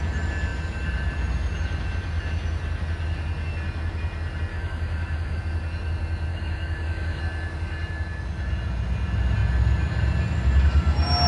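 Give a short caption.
Freight cars in a rail yard with a steady low rumble.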